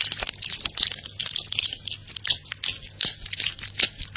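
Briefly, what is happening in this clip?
Fingertips rubbing and fluttering right beside the ears of a binaural microphone.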